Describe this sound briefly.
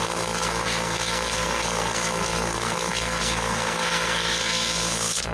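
Airbrush spraying acrylic paint with a steady hiss of air, over the constant hum of its air compressor.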